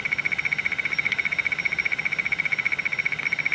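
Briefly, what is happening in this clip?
A steady, high-pitched pulsing trill from a chorus of small calling animals. Bursts of rapid clicking from other callers break in several times.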